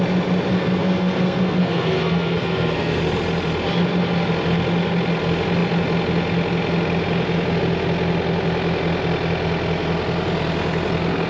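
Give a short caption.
Diesel engine of a heavy machine running steadily, with a whine above the engine note.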